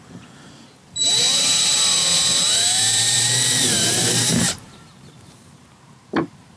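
Power drill running for about three and a half seconds, its pitch rising a little partway through, as it bores a pilot hole into the kayak's plastic for a mount plate's screws. A single sharp click follows near the end.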